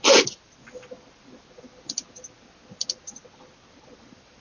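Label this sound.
clicks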